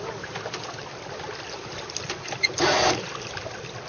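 Water splashing and lapping along the hull of a Martin 16 sailboat under way, with scattered small ticks and a brief louder rush about three seconds in.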